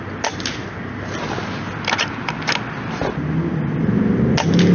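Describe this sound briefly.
A .25-calibre air rifle firing a string of shots with Hades pellets.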